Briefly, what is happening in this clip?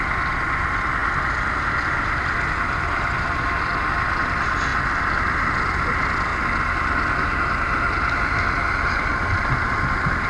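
Model train running steadily along the layout, heard close up from a camera riding on it: a constant whirring hiss from the motor, gears and wheels, with a few sharp clicks.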